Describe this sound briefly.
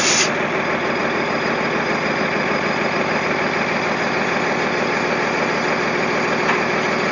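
Truck engine idling steadily while it powers the hydraulic boat trailer.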